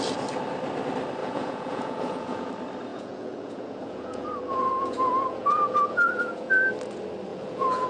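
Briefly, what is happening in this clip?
Steady drone of a moving bus heard from inside the passenger cabin.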